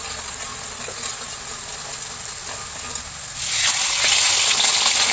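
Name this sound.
frying onion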